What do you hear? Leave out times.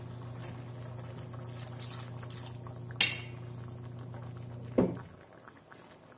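Slotted metal spoon knocking against a nonstick frying pan of stir-fried beef and vegetables, about six sharp clinks spread through the stirring.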